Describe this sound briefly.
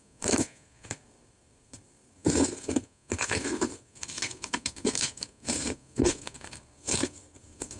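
Hands squeezing and kneading a large foam-bead slime, making irregular crackling pops and squelches in quick clusters, with a couple of short pauses.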